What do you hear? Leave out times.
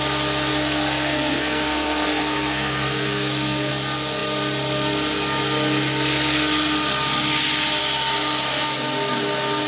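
Radio-controlled T-Rex 600 model helicopter flying: a steady high whine from its drive over the rotor noise.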